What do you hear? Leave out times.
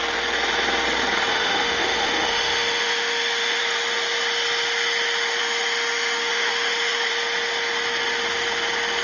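Scroll saw running steadily with a constant hum, its fine blade cutting a curve through a block of wood.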